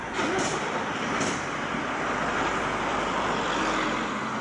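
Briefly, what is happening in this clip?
Fire trucks' diesel engines idling together, a steady low rumble.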